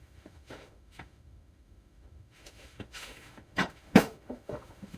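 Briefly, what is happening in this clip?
Scattered small clicks.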